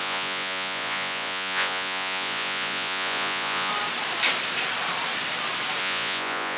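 Batter sizzling on a hot takoyaki griddle, a steady hiss, with two sharp metallic clinks of utensils.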